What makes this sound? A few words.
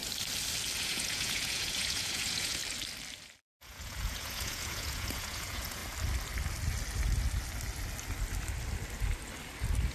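frying meat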